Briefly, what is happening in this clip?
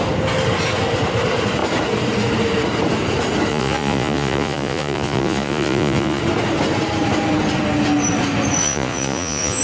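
Tokyo Metro 2000 series train pulling in and braking to a stop: a whine that falls steadily in pitch as it slows, over the clack of wheels on the rails.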